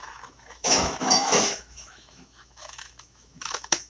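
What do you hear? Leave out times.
Scissors snipping through a plastic silkscreen transfer sheet, with the sheets rustling. A few separate crackly bursts.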